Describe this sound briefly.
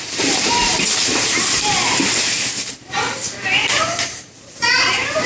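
Children's voices chattering and calling in the background of a room.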